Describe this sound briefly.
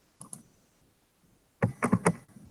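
Computer mouse and keyboard clicks: a few single clicks.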